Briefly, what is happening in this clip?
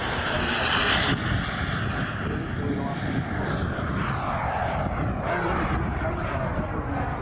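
Turbine engine of a radio-controlled Jet Legend F-16 model jet in flight, its sound swelling and sweeping in pitch as it makes several passes.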